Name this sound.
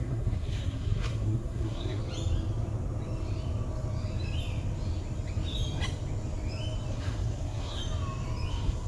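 birds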